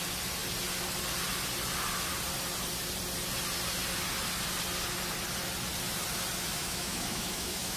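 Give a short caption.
Steady machine-shop background noise: an even rushing sound with a faint low hum underneath, unchanged throughout.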